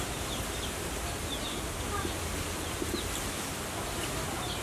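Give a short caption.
Metal spoon clicking against a glass soup bowl.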